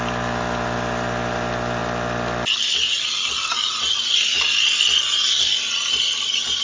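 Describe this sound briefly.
De'Longhi La Specialista espresso machine's pump humming steadily while pulling a shot.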